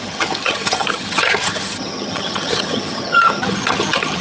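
Birds chirping in many short calls over a steady low hum, with a louder short sound a little after three seconds.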